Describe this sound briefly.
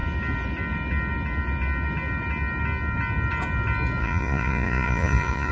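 Railroad crossing bell ringing steadily, over the low rumble of a Union Pacific freight train's cars rolling past the crossing.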